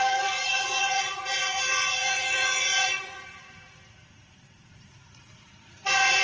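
Diesel locomotive's air horn blowing a long, steady multi-tone blast that stops about three seconds in, then sounds again abruptly shortly before the end.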